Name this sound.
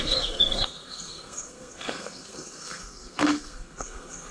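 bird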